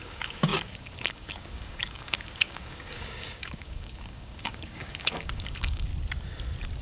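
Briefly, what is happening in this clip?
People chewing and biting into spicy braised chicken and beef intestines, with short clicks of chopsticks against bowls.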